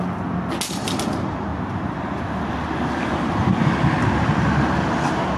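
Leatherman Charge G10 multitool dropped from about 4 metres hits concrete about half a second in, corner first, with one sharp clack and a few quick bouncing clicks after it.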